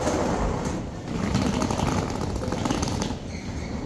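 Wheels of a rolling suitcase running over a hard terminal floor with a fast rattle, amid footsteps and the general noise of a large hall.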